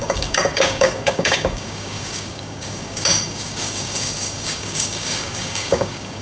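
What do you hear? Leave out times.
Lumps of rock sugar being placed into a glass jar of lychees, clinking against the glass and each other in irregular, separate clicks, some with a short bright ring.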